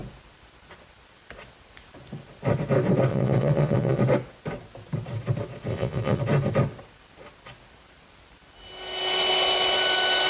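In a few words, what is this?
hand saw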